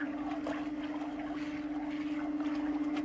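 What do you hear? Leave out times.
Vacuum cleaning machine starting up.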